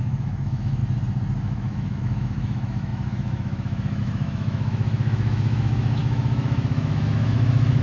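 A small engine running steadily with a low, rapid pulsing, getting louder near the end.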